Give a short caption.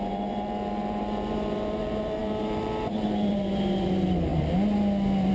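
Abarth 1000 TC's small rear-mounted four-cylinder racing engine, heard from inside the cockpit, running hard at high revs.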